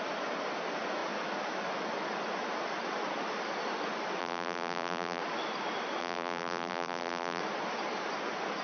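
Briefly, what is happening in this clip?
Steady rushing of water from a nearby waterfall or creek, an even unbroken hiss.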